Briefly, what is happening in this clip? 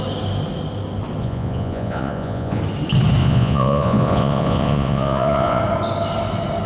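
A basketball bouncing and striking the hard floor of an indoor court, with short sharp thuds through play. Players' voices call out, and the sound echoes in a large hall.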